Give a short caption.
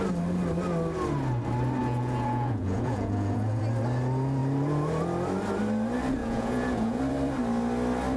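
Renault Clio FA7 rally car's four-cylinder engine at full effort, heard from inside the cabin, its pitch climbing and falling as it accelerates, shifts and brakes.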